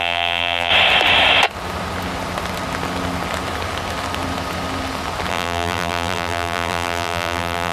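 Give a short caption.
A steady low train rumble.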